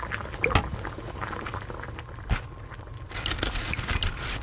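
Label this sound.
boiling water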